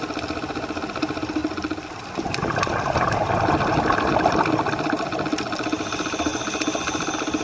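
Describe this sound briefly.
Underwater reef ambience: a steady fine crackle.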